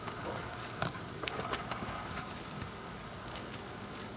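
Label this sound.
room tone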